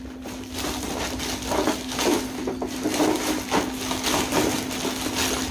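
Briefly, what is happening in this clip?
Clear plastic wrapping crinkling and rustling as it is pulled off a plastic ride-on toy car, a steady run of irregular crackles.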